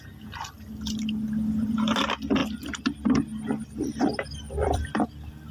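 Water splashing and sloshing in a string of irregular splashes, over a steady low hum.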